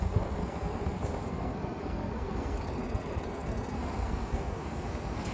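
Steady outdoor background noise with a low, uneven rumble.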